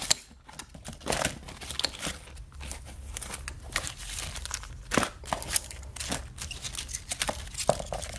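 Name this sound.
plastic packaging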